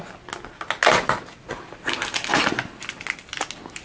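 A small silver foil treat packet being pulled out and crinkled as it is torn open, in irregular rustling crackles, loudest about a second in and again around two and a half seconds.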